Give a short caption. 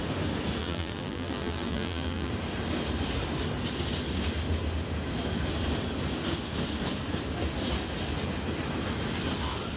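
Norfolk Southern stone train's freight cars rolling past at a steady pace: a continuous rumble with the clickety-clack of wheels on the rails.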